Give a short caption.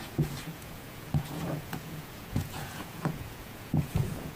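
Silicone spatula folding thick cake batter in a stainless steel bowl.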